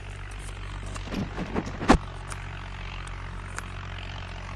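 A steady low drone like a distant engine, with a few light clicks and one sharp click about two seconds in, the loudest sound.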